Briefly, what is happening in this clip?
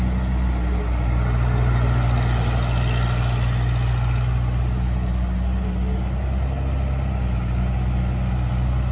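Case 40XT skid steer loader's 60 hp Cummins diesel engine running steadily as the machine drives and works its bucket.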